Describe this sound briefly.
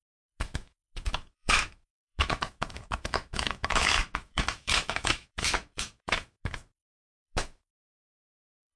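Hard plastic parts of a DX Genesis Driver toy belt being handled and fitted together.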